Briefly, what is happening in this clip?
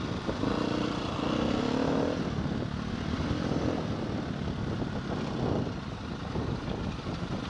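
KTM enduro motorcycle's single-cylinder engine under way.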